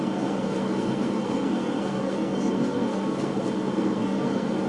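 Steady machine hum of workshop room tone, with a few faint light clicks around the middle as metal parts are handled.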